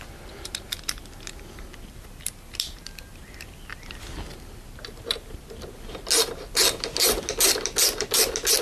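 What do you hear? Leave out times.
Hand ratchet driver clicking as 5 mm bolts on a motorcycle pannier mounting frame are tightened.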